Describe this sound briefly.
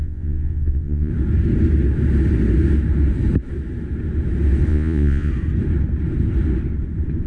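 Wind buffeting the microphone of a body-mounted action camera during a fast powder-ski descent: a steady, loud rumble.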